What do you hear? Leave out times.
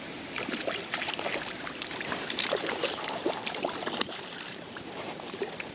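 Water splashing and trickling, with irregular small splashes over a steady rush, mixed with some wind noise.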